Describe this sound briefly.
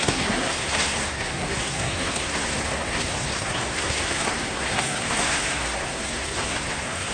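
Steady splashing and churning of pool water from a swimmer's arm strokes and kicks.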